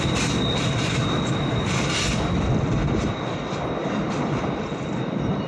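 Freightliner Class 66 freight train moving away, its rumble and wheel clatter fading, with a drop in level about three seconds in leaving a fainter low rumble.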